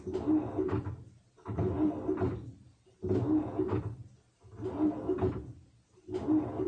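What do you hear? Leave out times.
Samsung washing machine mid-wash.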